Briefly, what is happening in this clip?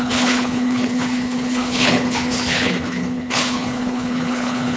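Auger filler powder packing machine running.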